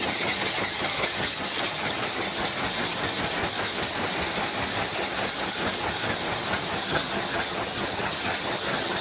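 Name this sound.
aerosol spray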